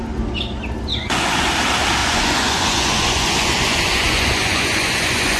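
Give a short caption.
Outdoor ambience: birds chirping over a steady low engine hum.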